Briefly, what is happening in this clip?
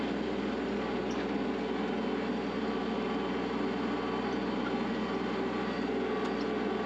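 Kubota L3301 tractor's three-cylinder diesel engine running steadily under throttle.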